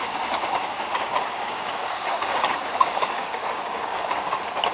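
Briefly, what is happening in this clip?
Narrow-gauge steam train passing, the carriage wheels clicking over the rail joints.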